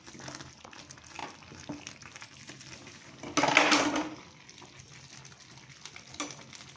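Spatula stirring and scraping thick semolina upma in an aluminium pot, with small clicks against the pot. About three and a half seconds in, a louder rustling noise lasts under a second.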